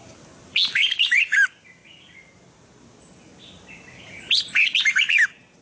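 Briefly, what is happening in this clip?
Red-whiskered bulbul singing.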